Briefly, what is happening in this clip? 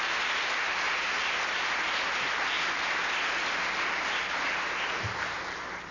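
Audience applauding.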